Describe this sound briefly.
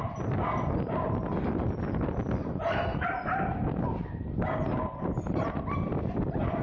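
Several kennel dogs barking and yipping in repeated bouts, close up. Underneath, a dog jumping up against the wire-mesh kennel gate makes it rattle and clatter.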